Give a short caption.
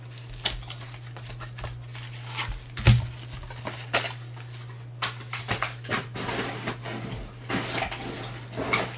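Trading cards in hard plastic holders and card packs being handled: scattered sharp clicks and taps of plastic on plastic.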